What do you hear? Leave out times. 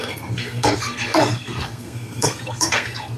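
Table noises of eating and handling bowls: irregular clicks, knocks and short scrapes.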